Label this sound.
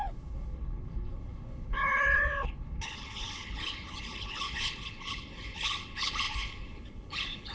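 cat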